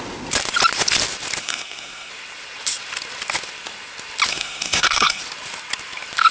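Soldering wires onto an FPV drone's circuit board: a handful of short, irregular crackles and squeaky clicks, the loudest about half a second in and around four and a half seconds in.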